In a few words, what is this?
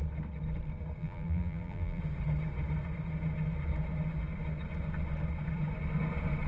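outboard motor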